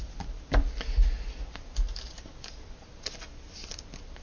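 Trading cards being handled and dealt onto stacks on a table: a string of light clicks and taps as cards are flicked and set down, a few soft thumps on the table, and short papery slides about a second in and again near the end.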